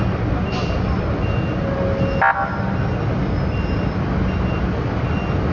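Steady outdoor background noise with a low hum and faint voices. A short, loud pitched sound comes about two and a half seconds in, and faint short high tones recur throughout.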